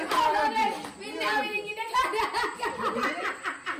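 Several people talking and laughing.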